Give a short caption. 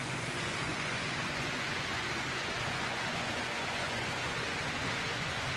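HO-scale model double-stack intermodal train rolling along the track.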